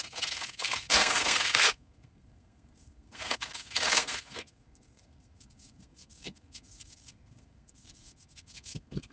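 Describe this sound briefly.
Paintbrush scrubbing paint onto a stretched canvas in rasping strokes.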